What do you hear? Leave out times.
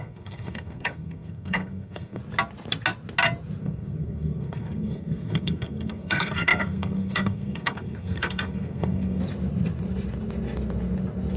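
Metal wrench clicking and clinking irregularly against a bolt as it is turned, over a low steady hum.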